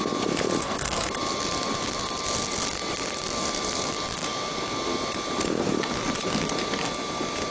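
Hand deburring of a small aluminium bracket: a deburring tool and then a flat file scraping along the sheet-metal edges in short strokes, with light clicks of the part and tools being handled.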